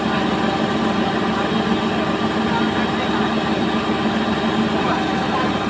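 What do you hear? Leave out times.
Fieldking combine harvester running steadily while its unloading auger pours threshed paddy into a trailer: an even engine and machinery hum that does not change.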